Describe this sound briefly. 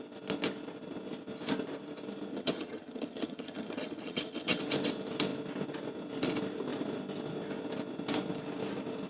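Small metal and plastic clicks and taps from a D-ring screw and an F38 quick release plate being handled and screwed onto a camera's base, coming at irregular intervals.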